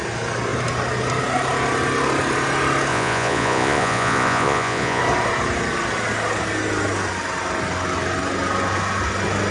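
Land Rover Defender's 2.0-litre four-cylinder diesel engine working steadily under load as the vehicle climbs a soft sand slope. The engine note dips briefly about seven seconds in, then picks up again.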